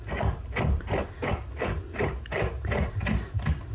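Threaded gas pipe being twisted by hand into a wall-mounted pipe flange, its threads rasping in a run of short strokes about three a second.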